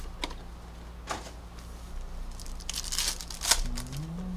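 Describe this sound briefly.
Wrappers of Donruss Optic Fast Break basketball card packs being torn open and crinkled by hand, in scattered short rips and rustles, over a steady low hum.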